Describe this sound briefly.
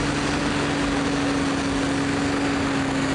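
Pulling tractor's engine running flat out under load as it drags the sled down the track, a loud steady drone whose pitch sags slightly as the run goes on.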